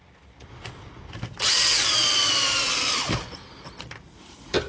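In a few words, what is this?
cordless drill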